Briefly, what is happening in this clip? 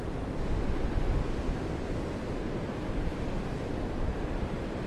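Ocean surf breaking steadily along the shore.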